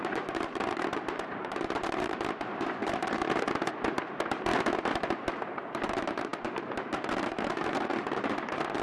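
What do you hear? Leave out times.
A daytime fireworks barrage.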